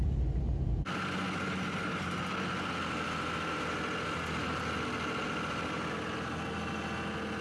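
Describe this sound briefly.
Cummins diesel pickup on compound turbos being driven.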